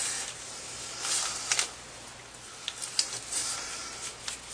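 Paintbrush bristles swishing and scratching softly across paper in a few short strokes.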